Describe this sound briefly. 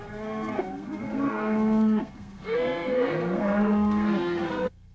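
Several cows mooing at once, their calls overlapping in two long bouts.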